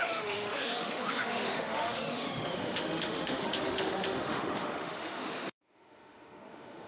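A tinsel-covered street performer's high, warbling squeaks over the chatter of a busy pedestrian crowd with children. Everything cuts off suddenly about five seconds in, and faint street noise follows.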